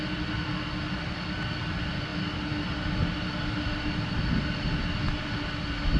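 Boeing 747 jet engines running steadily: a low rumble with several steady whining tones over it. A brief thump comes near the end.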